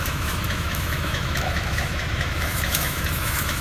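A steady low rumble with an even hiss and a few faint light crackles.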